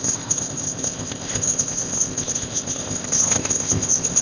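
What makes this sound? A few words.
fishing reel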